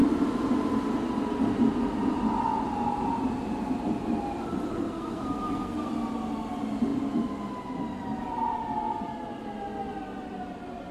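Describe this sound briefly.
Hitachi GTO-thyristor VVVF inverter of a Kobe Municipal Subway 1000-series train, heard on board over the wheel-and-track rumble. Its whine is several tones falling steadily in pitch together, the sound of the train braking. Overall loudness sinks as the train slows.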